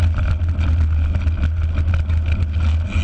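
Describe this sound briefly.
Steady low rumble of wind and rolling noise on a bike-mounted GoPro as a mountain bike rides a dirt track, with scattered small knocks and rattles from the bike over the rough ground.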